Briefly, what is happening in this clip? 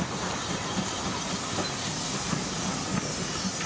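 GWR 1500 class pannier tank no.1501 pulling away with its train.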